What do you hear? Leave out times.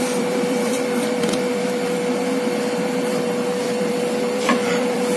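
A steady hum with a fainter high whine over quiet room noise.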